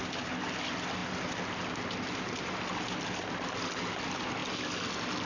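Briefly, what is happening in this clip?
Steady rush of wind and water at a rocky shoreline, with scattered light clicks and scuffs from feet moving over granite blocks.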